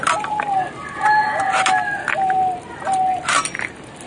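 Sharp cracks of small crab shells being cut against a bonti blade, three in all, the loudest sounds, while a chicken calls in a series of short drawn-out notes.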